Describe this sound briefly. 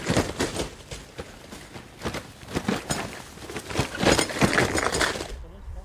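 Dry leaves and twigs crunching and crackling irregularly under a loaded touring bicycle on a forest path.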